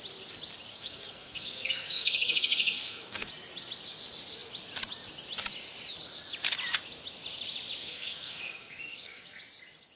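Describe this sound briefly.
Birds chirping over a steady outdoor hiss, including a fast trill, with several sharp camera-shutter clicks.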